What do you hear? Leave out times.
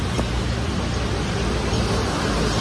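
Steady road traffic noise from passing cars.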